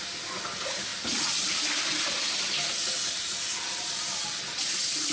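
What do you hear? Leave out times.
Kitchen tap running water into a sink.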